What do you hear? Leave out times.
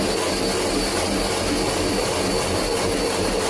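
Electric hand mixer whipping heavy cream in a steel bowl, its motor and beaters giving a steady whine.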